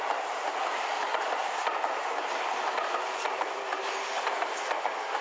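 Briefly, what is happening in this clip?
Seibu 20000-series electric train passing close by as it accelerates away from a station.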